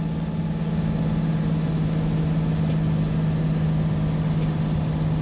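Semi truck's diesel engine held on its Jake (engine compression) brake at setting three, a steady low drone heard inside the cab as the truck holds its speed down a steep grade.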